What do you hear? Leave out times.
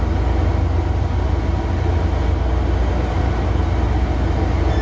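Cab of a JR Freight DF200 diesel-electric locomotive rolling slowly through a freight yard, its engine running with a steady low drone.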